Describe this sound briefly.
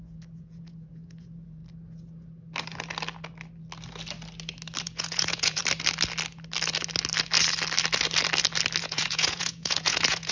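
Crinkly plastic lollipop wrapper being handled and torn open.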